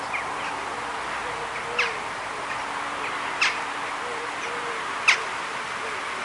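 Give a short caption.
Birds calling outdoors: short, sharp chirps and calls scattered over a steady background hiss, with lower wavering calls beneath, slowly growing quieter.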